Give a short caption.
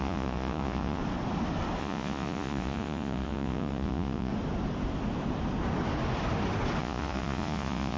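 Ocean surf washing on a sandy beach, a steady loud rush of noise, with wind buffeting the microphone.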